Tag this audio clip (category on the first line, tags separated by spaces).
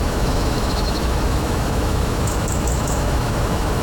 Soundscapes > Nature
alice-holt-forest natural-soundscape field-recording nature raspberry-pi soundscape phenological-recording meadow